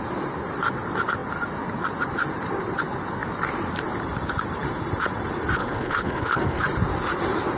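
A string of small, sharp, irregular clicks over a faint steady hiss, about two a second and coming closer together after the first few seconds.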